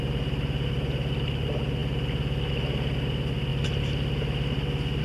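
A sailboat's engine running steadily while the boat motors along: a constant low drone with a fine, rapid pulse.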